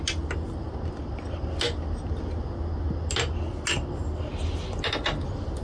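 Scattered sharp metal clicks and taps, irregularly spaced, with a quick run of three about five seconds in: a screwdriver working in an engine mounting hole, levering a motorcycle engine up in its frame to line it up with the mounting bolt. A low steady hum runs underneath.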